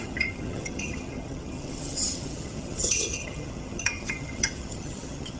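White ceramic soup spoons clinking lightly and scraping against small ceramic bowls as two people eat soup: a dozen or so short, scattered clinks over a steady restaurant room hum.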